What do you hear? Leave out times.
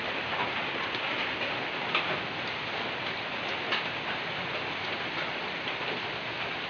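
Steady rain falling on a corrugated zinc roof, with scattered louder drops and ticks.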